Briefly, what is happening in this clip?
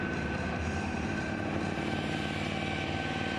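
CV9030 tracked infantry fighting vehicle driving and manoeuvring.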